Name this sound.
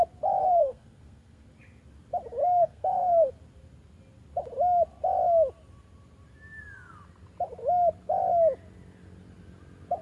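dove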